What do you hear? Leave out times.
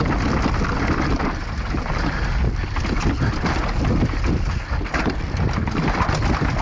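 Downhill mountain bike running down a rough course at speed, with constant wind buffeting on the microphone and tyres and frame rattling and knocking over bumps.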